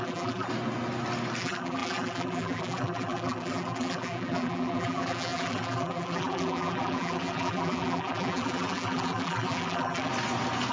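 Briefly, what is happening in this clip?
Hot oil sizzling and crackling in a commercial deep fryer as battered vegetable fritters fry, over a steady hum of kitchen equipment.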